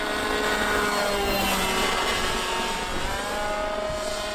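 Electric RC plane's brushless motor and propeller whining in a fly-by: it grows louder toward a peak, then the pitch falls as it passes, about two seconds in, and settles into a steadier, lower drone.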